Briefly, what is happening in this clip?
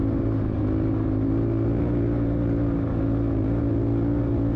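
A vehicle engine running at steady revs, a constant hum whose pitch wobbles only slightly.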